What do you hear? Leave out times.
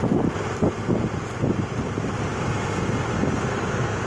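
1976 New Holland 1530 combine harvester running while harvesting grain.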